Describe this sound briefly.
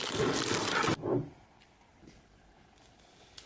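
Cardboard shipping box being opened and its plastic packing crinkling and tearing as the contents are lifted out, in three spells of rustling with short pauses between.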